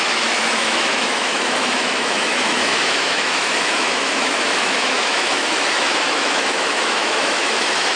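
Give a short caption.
A long freight train of open coal wagons rolling past at speed. The wheels on the rails make a steady, loud rushing noise.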